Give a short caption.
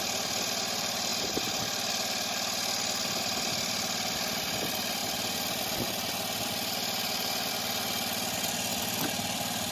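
Fishing boat's engine running steadily, an even hum with a few faint clicks.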